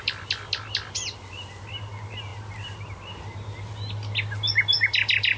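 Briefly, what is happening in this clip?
Common nightingale singing.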